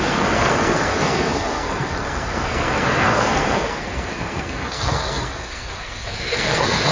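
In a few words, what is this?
ocean waves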